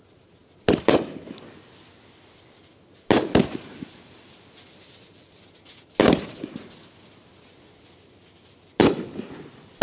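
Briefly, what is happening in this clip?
A 2.25-inch consumer firework cake (Star Spangled Mammoth) firing its shells.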